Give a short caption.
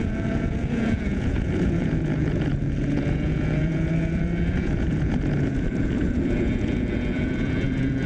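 IAME X30 125cc two-stroke kart engine at racing speed, its note climbing as the kart accelerates and dropping back as it slows, again and again through the lap, with steady wind and road rumble on the onboard microphone.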